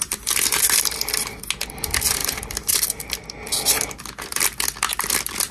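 A sealed 2022 Panini Prizm football card pack being torn open by hand, its wrapper crinkling in quick, irregular crackles.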